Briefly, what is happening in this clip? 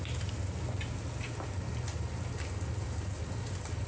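Tilapia fillets sizzling in a pan, a steady crackle with a few light clicks and taps scattered through it and a low steady hum beneath.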